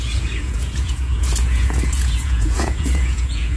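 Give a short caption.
Many small birds chirping and twittering, quick short calls scattered throughout, over a steady low rumble.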